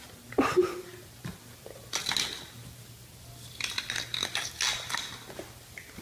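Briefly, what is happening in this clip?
A puppy scrambling and pouncing on a tile floor: scattered short scratchy scuffs and clicks.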